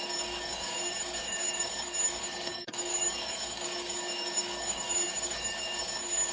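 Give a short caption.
Countdown timer's end alarm going off.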